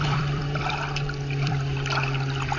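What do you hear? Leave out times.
Muffled underwater sound picked up by a submerged camera: a steady low hum with fainter wavering tones over it, and scattered crackles and clicks.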